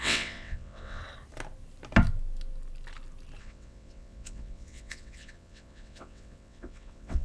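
Close-miked chewing of a roasted salt-and-vinegar bug, with small crunchy clicks. Two dull thumps break in, the louder one a little under two and a half seconds in and another near the end.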